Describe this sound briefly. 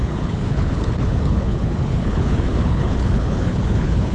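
Steady rushing of water pouring over a low-head dam spillway.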